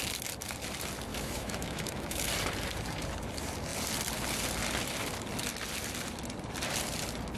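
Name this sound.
plastic sheeting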